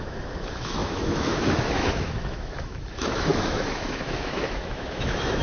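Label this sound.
wind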